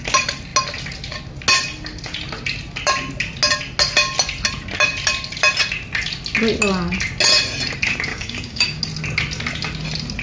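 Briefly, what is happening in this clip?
Food frying in a pan while a metal utensil stirs it, scraping and clinking against the pan in quick, irregular clicks.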